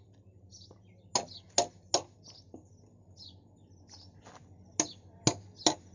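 A small axe chopping into the wooden beam of a hand-made plough: two runs of three sharp blows about half a second apart. Small birds chirp between the blows.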